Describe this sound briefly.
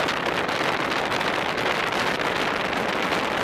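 Wind rushing over a bike-mounted camera's microphone at racing speed: a steady rush of wind noise.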